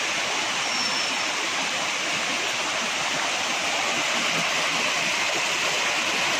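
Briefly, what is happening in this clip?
Muddy river water rushing steadily past.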